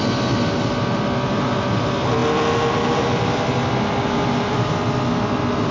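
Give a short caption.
Racing car engines at speed.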